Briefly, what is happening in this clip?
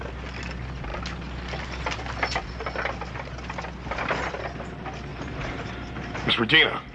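Horses and a hitched wagon team moving on a dirt street: irregular hoof clops with the creak and knock of harness and wagon wood.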